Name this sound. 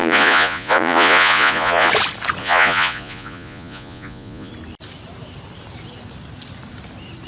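water splashing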